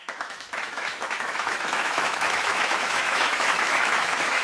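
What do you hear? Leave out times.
Crowd applause.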